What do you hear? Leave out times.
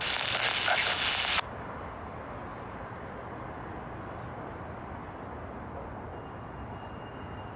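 Steady low rumble of CSX diesel freight locomotives approaching slowly.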